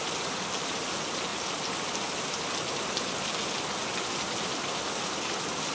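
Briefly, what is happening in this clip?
Steady rain: an even hiss with faint, scattered ticks of single drops, unchanging throughout.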